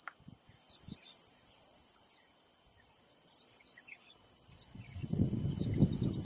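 Steady high-pitched drone of insects (crickets or cicadas) in the bush, with scattered short bird chirps. From about two-thirds of the way in, a low, irregular rustling and crackling starts and becomes the loudest sound.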